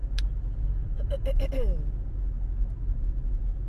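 Steady low rumble of road and engine noise inside a moving car's cabin. A single sharp click comes about half a second in. Near the middle there is a brief hummed vocal sound that slides down in pitch.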